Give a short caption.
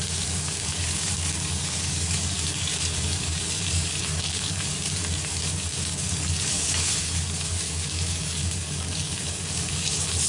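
Chicken drumsticks sizzling on a ridged cast-iron grill pan, a steady frying hiss as the pieces are turned. A steady low hum runs underneath.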